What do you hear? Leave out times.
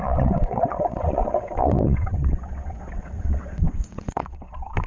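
Swimming pool water heard underwater through a submerged camera: a low, muffled rumbling and gurgling with irregular thuds and surges of water from a swimmer kicking with fins.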